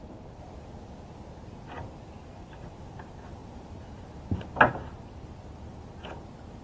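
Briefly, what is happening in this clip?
Small sharp clicks and light knocks of hand tools handled on framing lumber while stud positions are marked out.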